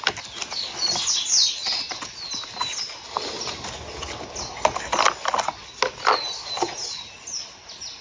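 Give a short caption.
Scattered plastic clicks and knocks as a Stihl MSA 120 C battery chainsaw is handled and set down on a concrete ledge, its battery taken out and its sprocket cover removed.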